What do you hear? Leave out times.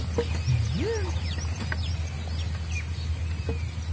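Small birds chirping faintly.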